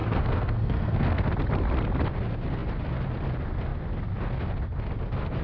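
Harley-Davidson Electra Glide's large V-twin engine running at cruising speed under heavy wind noise on the microphone, with a deep low rumble throughout; the overall level drops a little about two seconds in.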